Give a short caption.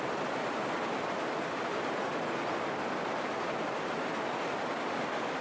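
Sea of Japan surf washing onto a sandy beach: a steady, unbroken rush of breaking waves that swells a little now and then.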